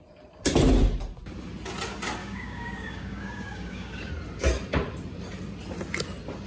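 A loud knock about half a second in, then hands rustling and tapping cardboard lantern boxes, with two sharp taps about four and a half seconds in.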